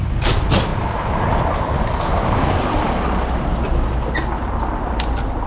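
Steady low rumble of road and wind noise while riding an electric scooter in traffic, with two sharp clicks about half a second in.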